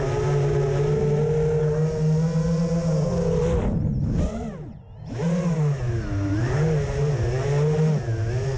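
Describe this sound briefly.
FPV quadcopter's brushless motors and propellers buzzing, the pitch rising and falling with the throttle.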